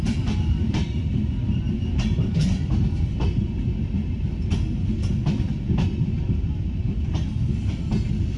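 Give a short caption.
Bangladesh Railway passenger train running along the track, heard from aboard the carriage: a heavy rumble of wheels on rails.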